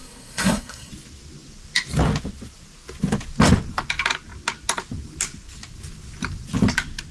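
Clicks and knocks of a screwdriver and the plastic housing of a new Supmix 62 cc chainsaw being handled on a wooden table while its loose screws are tightened. There are several louder knocks, the loudest about three seconds in.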